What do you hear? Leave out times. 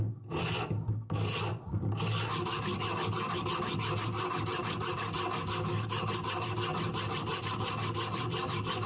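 Abrasive sharpening stone on a guided-rod jig scraping along the steel of an old mortising axe.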